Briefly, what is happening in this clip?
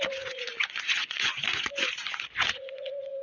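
Plastic bread packet crinkling and rustling as it is handled to be opened.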